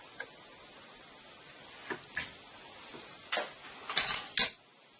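Metal hand tools clinking and clattering on a workbench as a steel rule is picked up from among them: a few light knocks, then a louder burst of clatter about three and a half seconds in.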